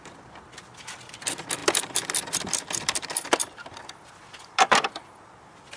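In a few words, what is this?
ratchet wrench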